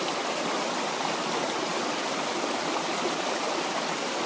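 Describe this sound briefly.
Small creek running steadily over rocks, splashing in a little cascade into a pool.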